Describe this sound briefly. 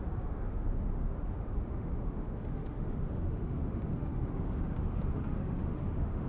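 Steady wind rushing over the microphone of a rider moving along on an e-bike, heaviest in the low end.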